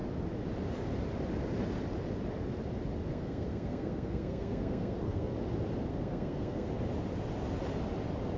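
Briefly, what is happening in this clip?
Ocean surf breaking offshore and washing up a sandy, pebble-strewn beach.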